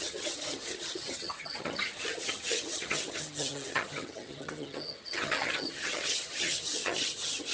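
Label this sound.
scrubbing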